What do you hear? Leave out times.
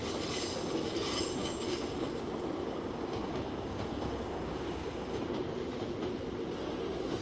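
Red Tokyo Metro Marunouchi Line subway train running past on the tracks below.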